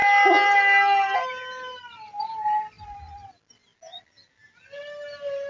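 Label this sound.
animal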